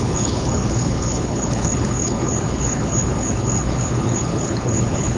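Insects chirping: a steady, high-pitched, evenly pulsed trill.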